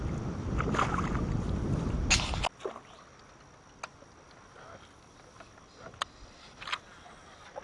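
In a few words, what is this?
water splash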